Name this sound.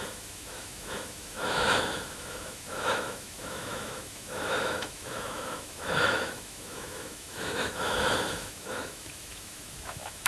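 breathing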